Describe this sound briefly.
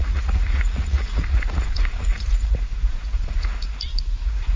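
A dog's running footfalls and the jostling of a camera harness strapped to its back: rapid, irregular thuds and rustles.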